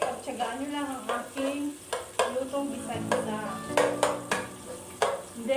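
Garlic sautéing in hot oil in a pot, sizzling as it is stirred with a metal spoon, with a few sharp clinks of the spoon against the pot in the second half. The garlic is turning brown.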